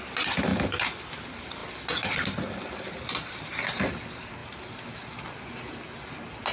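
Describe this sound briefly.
Metal spatula scraping and clinking against a metal frying pan while stirring chicken pieces with onion and tomato.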